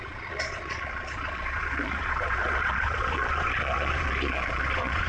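Mahindra Thar CRDe's four-cylinder common-rail diesel engine running as the vehicle creeps forward at low speed, a steady low hum that grows louder as it draws near.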